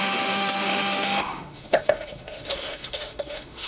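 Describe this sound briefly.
Electric mixer grinder running, grinding gond (edible gum) and makhana (fox nuts) in its steel jar.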